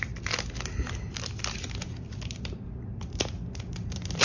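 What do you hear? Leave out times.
Foil wrapper of a Pokémon booster pack crinkling and tearing as it is opened.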